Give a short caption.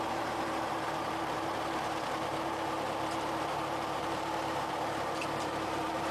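Cessna 172's four-cylinder Lycoming engine and propeller idling steadily at about 1,000 rpm, heard from inside the cockpit.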